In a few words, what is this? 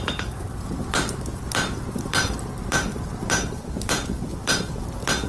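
hammer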